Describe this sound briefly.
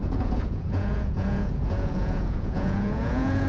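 BMW M3 rally car's engine heard from inside the cabin, driven hard, the revs climbing and dropping again and again with gear changes and lifts, over a steady rumble of tyres on the snowy gravel road.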